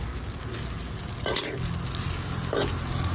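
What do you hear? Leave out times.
Shrimp fried rice stir-fried in a wok: a metal spatula scrapes and clacks against the wok again and again at an uneven pace while the rice sizzles.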